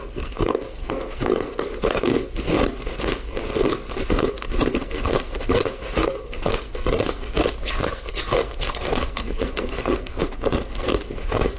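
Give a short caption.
Crushed ice chewed close to the microphone.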